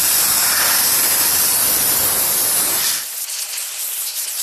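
Hose nozzle spraying hard against a motorcycle engine to clean off soda-blasting residue, with a loud even hiss. About three seconds in it cuts back sharply to a lighter, thinner hiss.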